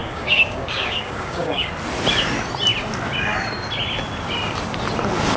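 Dark-eyed juncos giving faint, short, high chip calls, about two a second. A soft rush of noise rises near the end.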